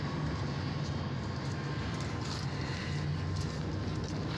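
Steady low background rumble, with a few faint clicks as climbing rope and carabiners are handled at the wall.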